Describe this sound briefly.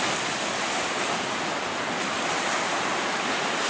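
Small spilling breakers on a shelly, sandy Gulf of Mexico beach: a continuous wash of surf that swells and eases as each wave breaks.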